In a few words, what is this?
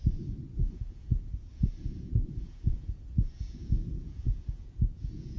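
heartbeat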